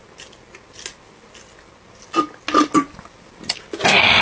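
A man chugging a can of Four Loko: a few faint swallowing sounds, then about four seconds in a loud, harsh, breathy burst lasting about a second as he doubles over after the drink.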